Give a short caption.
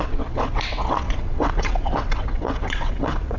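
Close-miked eating of spicy malatang: steady wet chewing and biting with many short smacking clicks, broken by several louder slurps.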